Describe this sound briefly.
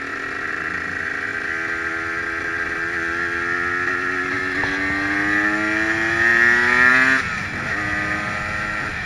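Aprilia RS 125's two-stroke single-cylinder engine heard from the rider's seat while under way.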